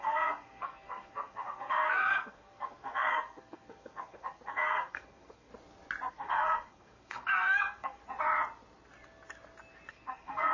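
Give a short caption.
Chickens clucking.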